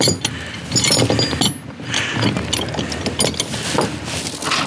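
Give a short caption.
A ratchet chain binder or tie-down being worked in short irregular strokes, with a steel transport chain clinking and clanking against the trailer deck as the load chain is tightened. A few louder metal knocks stand out among the clicks.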